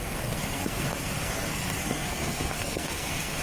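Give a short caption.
Heavy rain pouring onto a paved road.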